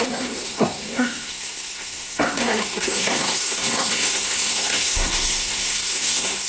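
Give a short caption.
Sliced onions, green chillies and curry leaves sizzling in coconut oil in an earthenware clay pot as they begin to sauté. A metal spoon scrapes and clicks against the pot as they are stirred.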